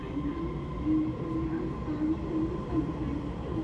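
TRA EMU3000 electric multiple unit pulling out along an underground station platform. It gives a steady running rumble with a wavering hum and a steady high whine over it.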